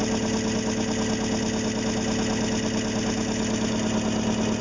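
Electric generator test rig running steadily at about 550 RPM: the prime-mover motor spinning the rotor past the coils, giving a steady hum with a fast, even mechanical chatter over it.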